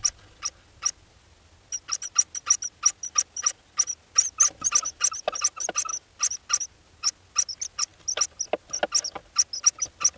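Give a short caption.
Eurasian hoopoe chicks calling.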